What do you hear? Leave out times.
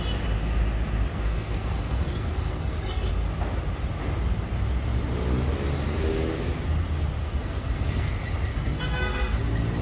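Road traffic: a steady low rumble of passing vehicles.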